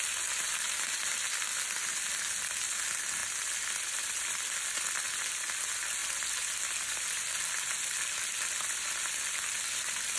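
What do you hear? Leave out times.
Skinless chicken leg quarters sizzling in hot oil in a nonstick frying pan on high heat: a steady crackling hiss as the raw meat sears and turns white.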